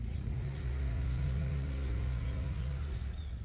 太麻里鄉站前路, Taitung County - In the square
In the square, Square outside the train station, birds sound, Traffic sound, Construction sound
Taimali Township, 站前路2號, 14 March 2018